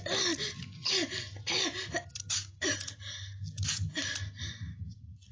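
A person's repeated short, breathy gasps with a hiccup-like catch of voice in some of them, about one every half second to a second, growing sparser near the end.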